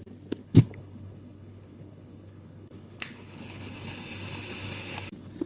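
A sharp metallic click from a flip-top petrol lighter being lit, then a pistol-shaped jet torch lighter clicking on and hissing steadily for about two and a half seconds before cutting off suddenly. Near the end come a few small knocks as the torch lighter is dropped into a plastic bin.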